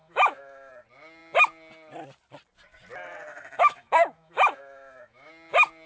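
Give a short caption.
Dog barking in short sharp barks.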